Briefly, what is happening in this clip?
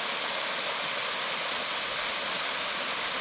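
Waterfall pouring over rock into a pool.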